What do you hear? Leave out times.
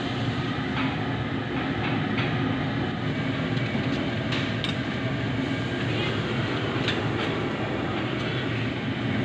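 Steady rumbling noise of a commercial wok range's burner, with seafood sizzling in the wok. A metal ladle scrapes and knocks against the wok now and then.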